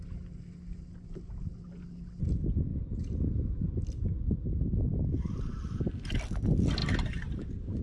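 Water lapping against a bass boat's hull and wind on the microphone. A faint steady hum at the start gives way about two seconds in to a louder rough rumble, with a brighter, higher-pitched stretch near the end.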